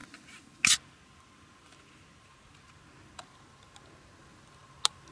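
Screw cap of a plastic drink bottle being twisted off and handled: a few small clicks, then one loud short crackle about half a second in, and single sharp plastic clicks near the middle and near the end.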